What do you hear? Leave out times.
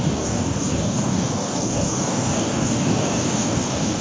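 Heavy Pacific storm surf: big waves breaking continuously among rocks.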